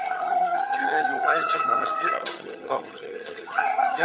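A person wailing in grief: one long, held, quavering cry that slowly falls, then a fresh cry rising near the end.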